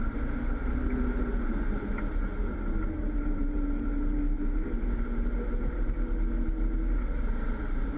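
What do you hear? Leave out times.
Jeep Wrangler engine pulling at low revs on an off-road course, its pitch slowly rising and falling as the throttle is eased on and off, over a steady heavy low rumble.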